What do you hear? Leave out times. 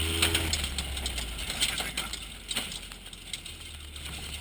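Off-road racing trophy truck's engine heard from inside the cab, its revs climbing and dropping again and again as it accelerates and shifts.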